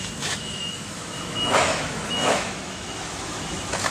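A vehicle's reversing alarm beeping in a high tone, with two short rushes of hiss near the middle.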